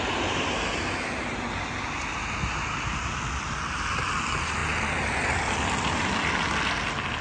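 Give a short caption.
Steady road-traffic noise.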